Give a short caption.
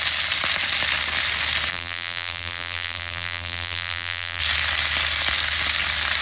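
Chopped cabbage frying in hot oil in a nonstick skillet: a steady, loud sizzle and crackle, with a low hum underneath.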